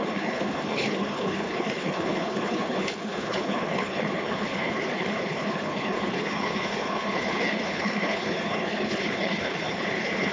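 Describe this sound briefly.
Cam grinding machine running, its wheel grinding the lobes of an FE Ford solid roller camshaft under flowing coolant: a steady grinding hiss over a constant machine hum.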